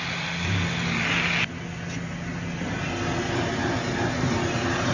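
High-pressure spray hissing against the greasy sheet-metal of a kitchen exhaust duct and hood, over a low steady hum. The hiss changes abruptly about one and a half seconds in, then carries on.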